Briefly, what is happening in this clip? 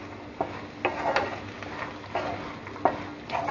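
Wooden spatula stirring and scraping through frying vegetables in a metal kadhai, working powdered spices into the hot oil, with a faint sizzle underneath.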